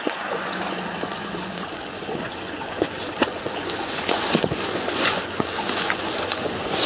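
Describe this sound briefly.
Steady high-pitched chirring of insects in summer grass.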